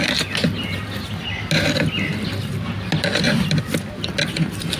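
Scattered sharp clicks and crunches close to the microphone as a piece of raw, sour fruit is bitten into and chewed, with one louder click about three seconds in.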